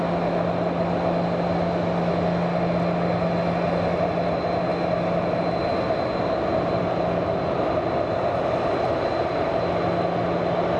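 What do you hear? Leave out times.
Boeing 737 jet engines running at idle as the airliner taxis slowly past, a steady rushing sound.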